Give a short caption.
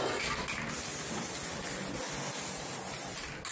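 Aerosol spray-paint can shaken.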